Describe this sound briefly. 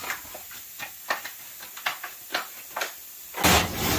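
Handling noises at a workbench.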